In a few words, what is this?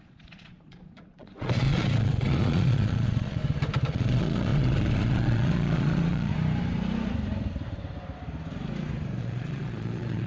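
motorcycle engine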